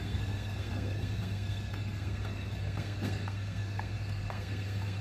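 Doors of a Kawasaki C151 MRT train and the platform screen doors closing, with several short clunks and knocks about one and a half to four and a half seconds in. A steady low hum runs underneath.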